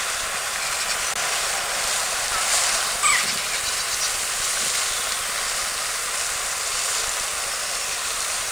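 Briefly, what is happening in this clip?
Steady outdoor background hiss with a few faint, brief bird calls from unseen birds.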